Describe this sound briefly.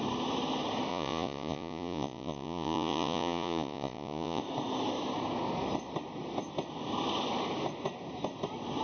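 V/Line VLocity diesel railcar set approaching and passing close by at speed.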